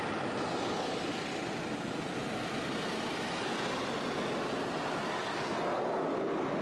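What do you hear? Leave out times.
Karcher Opti Wash 8000 car wash spraying water from its top nozzle bar onto the car, heard from inside the cabin as a steady rushing hiss.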